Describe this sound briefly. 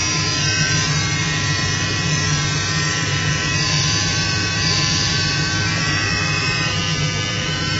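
Electric pet hair clippers buzzing faintly and steadily as they shave a Persian cat's long fur.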